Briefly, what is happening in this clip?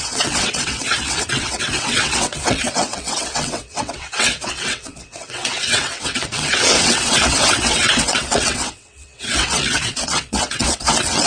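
Wire whisk beating dry flour, salt, baking powder and baking soda in a plastic bowl: a fast, continuous scraping and rubbing of the wires against the bowl, with a few brief pauses.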